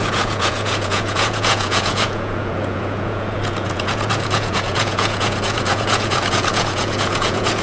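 Bottle gourd (lauki) being grated on a stainless steel box grater: quick, even strokes at about four a second, with a break of about a second around two and a half seconds in.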